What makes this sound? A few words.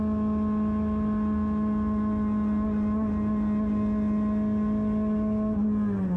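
race car engine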